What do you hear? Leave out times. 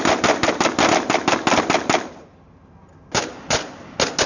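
Several rifles firing on a live-fire range.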